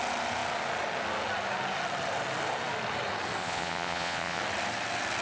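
Several demolition derby cars' engines revving hard together in a loud, steady roar while the cars push against one another.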